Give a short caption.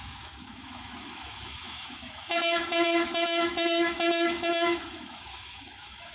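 Bus engines running with a steady low rumble.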